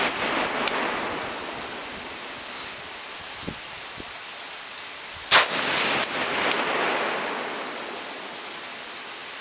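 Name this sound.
rifle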